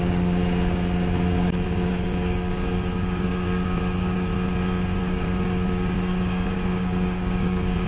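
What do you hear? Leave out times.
Outboard motor of a bass boat running under way.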